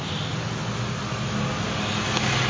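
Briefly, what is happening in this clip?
Wooden chess pieces clacking down on the board as moves are made quickly.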